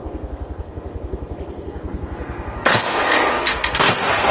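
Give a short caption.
Shotgun firing 00 buckshot.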